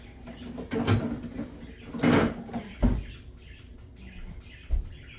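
Knocks and clatter of kitchen things being handled and moved, the loudest about two seconds in, with a couple of dull thumps near the end.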